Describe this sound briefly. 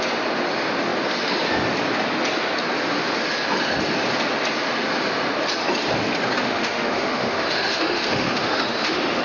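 Power stamping press line running in production: a steady dense mechanical clatter, with regular short low thuds as the press strokes while a coil-fed strip of sheet steel is fed into the die.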